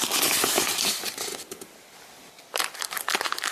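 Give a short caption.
Clear plastic bag crinkling as it is handled.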